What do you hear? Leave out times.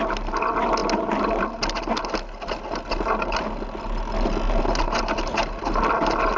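A mountain bike rattling and clattering down a rough, rocky dirt trail, heard through a mounted action camera: a dense run of knocks, with a rapid mechanical buzz that swells and fades and a steady low rumble underneath.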